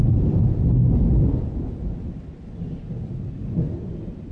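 Thunder rumbling from an approaching thunderstorm: a deep rolling peal, loudest in the first second and a half, that dies away into a low rumble, with a brief swell near the end.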